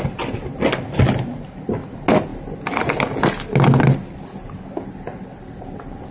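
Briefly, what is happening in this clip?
Plastic candy wrappers crinkling and rustling as the packets are handled, in several short bursts.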